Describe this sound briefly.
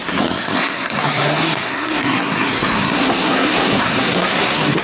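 Stihl 460 two-stroke chainsaw running while felling an aspen.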